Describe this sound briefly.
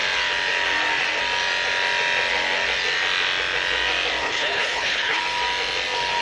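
Electric dog clippers running steadily with a constant high whine as they cut through a bichon maltese's coat.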